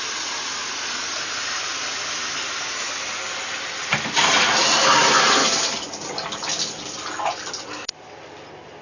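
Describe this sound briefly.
Water running hard through a Symmons tub/shower valve.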